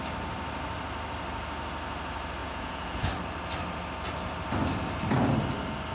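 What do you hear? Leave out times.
Grapple truck's engine running steadily with a steady whine while the hydraulic knuckle boom and grapple are folded down and stowed.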